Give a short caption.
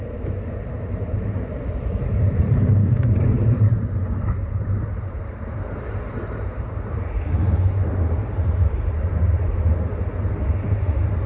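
Calgary CTrain light-rail car in motion, heard from inside: a steady hum with a low rumble from the wheels and track.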